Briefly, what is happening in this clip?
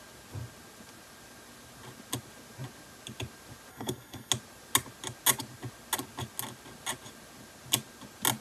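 Metal dental hand scaling instrument clicking and scraping against the plastic teeth of a typodont in short, irregular strokes.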